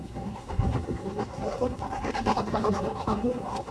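A dog panting from play, in quick breaths that grow louder about halfway through.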